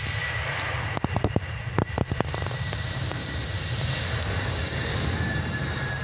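Narrow-body jet airliner's engines at takeoff power as it rolls down the runway: a steady low rumble with a thin high whine. A burst of sharp clicks comes about one and a half seconds in.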